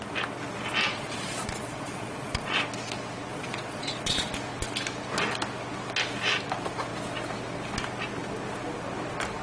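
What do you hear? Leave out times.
Handling noise from a zippered leather clutch bag being opened and rummaged through.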